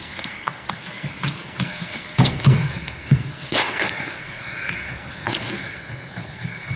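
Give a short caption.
Scattered clicks and clatter of hand tools and the plastic body of a JBL Flip Essential speaker being handled on a work mat.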